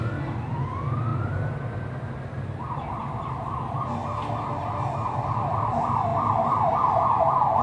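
Emergency-vehicle siren: a few slow rising sweeps, then about two and a half seconds in it switches to a fast warble of roughly three sweeps a second that grows louder.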